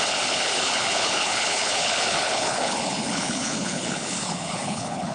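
Turbine engine of a jet-powered drag van running loud, with a steady high whine over a rushing noise. About two and a half seconds in, a whine climbs in pitch and the sound begins to fall away toward the end.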